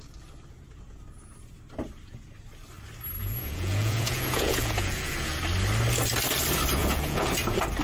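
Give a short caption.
Toyota FJ Cruiser's 4.0-litre V6 engine pulling the truck slowly along a rough dirt track.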